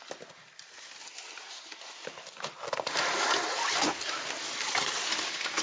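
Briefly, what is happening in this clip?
Scattered knocks, scrapes and rustles as an old wooden plank door of a log cabin is handled and pulled open, with footsteps in snow and on wooden boards.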